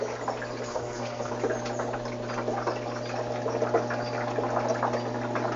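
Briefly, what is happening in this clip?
Electrolux 13 kg washing machine running.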